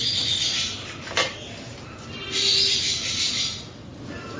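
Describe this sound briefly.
Dry orchid leaves and sheaths rustling and tearing as they are stripped by hand, in three bursts, with one sharp click between the first two.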